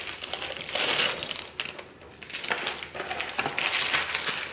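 Clear plastic packaging crinkling in the hands as it is opened to take out a hair clip, in uneven bursts.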